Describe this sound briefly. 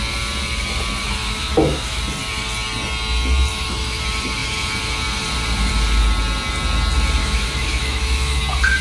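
Electric hair clippers running with a steady buzz as they cut a fade on the side of the head.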